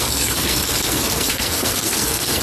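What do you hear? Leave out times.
Steady rain falling on a wet wooden deck and patio, a continuous hiss dotted with the ticks of individual drops.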